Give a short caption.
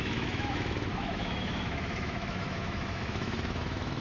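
Busy city street traffic: a steady rumble of engines with repeated short horn toots, and the voices of people nearby.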